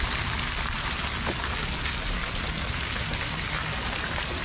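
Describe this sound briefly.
Steady splashing of falling water from a swimming-pool fountain, heard as an even rain-like hiss.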